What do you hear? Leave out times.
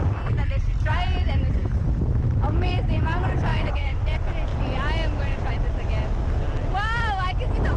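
Heavy wind buffeting the camera microphone under an open tandem parachute, a constant low rumble. Over it come voices talking and calling out, with several rising exclamations.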